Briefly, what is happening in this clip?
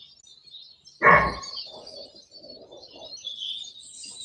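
Small garden birds chirping and twittering continuously.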